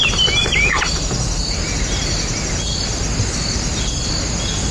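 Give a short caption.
A steady, high-pitched insect trill pulsing evenly throughout.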